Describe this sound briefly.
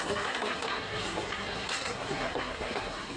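Railroad passenger coaches rolling past: steel wheels rumble on the rail and click and clank irregularly over joints.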